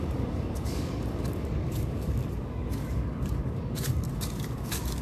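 Steady low outdoor rumble on a handheld phone's microphone, with scattered light clicks and rustles from the phone and bag strap being handled while walking.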